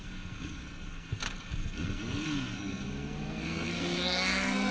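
Kawasaki ZX-6R sport bike's inline-four engine running while the bike rides over rough grass off the track, with jolting clatter and a sharp knock about one and a half seconds in. From about two seconds in the engine revs up in rising pitch as the bike accelerates back towards the track, and another motorcycle goes by near the end.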